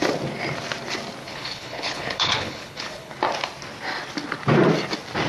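Hands kneading damp bhajani flour dough in a steel plate: soft, irregular squishing and rubbing with a few sharp clicks, and a louder stretch of kneading a little past four and a half seconds in.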